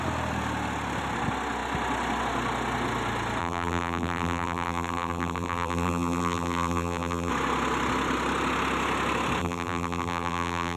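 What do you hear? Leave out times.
Solis Yanmar 5015's three-cylinder diesel engine working hard as the 4x4 tractor pulls itself through deep mud.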